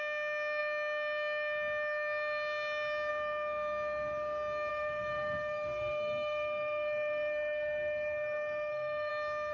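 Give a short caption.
ASC OM-120 electromechanical outdoor warning siren sounding its Alert signal: one steady, unwavering tone held at full pitch.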